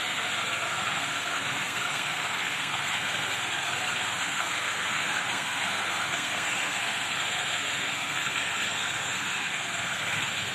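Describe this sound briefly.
Engine of a BCS walk-behind self-propelled reaper running steadily under load while the machine cuts standing wheat.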